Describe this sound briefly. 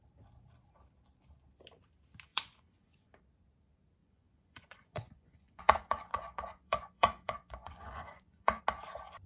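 Knife chopping food on a cutting board: a few faint taps and clicks.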